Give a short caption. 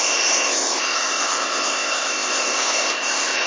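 Shop vac running, its hose nozzle sucking dirt and debris off a truck's cab floor and seat.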